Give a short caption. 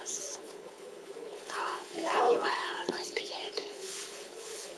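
A person whispering softly, with light rustles and a few small clicks.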